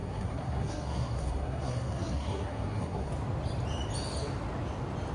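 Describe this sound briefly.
Birds chirping in short, high calls scattered through, over a steady low background rumble.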